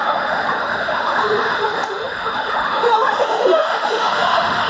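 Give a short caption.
Shallow mountain river, the Rammam, rushing and splashing over and between boulders in a steady rush of white water.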